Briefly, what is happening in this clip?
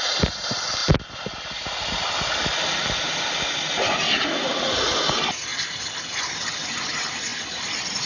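A 60,000 psi waterjet cutter's jet hissing steadily as it pierces thick layered bulletproof glass.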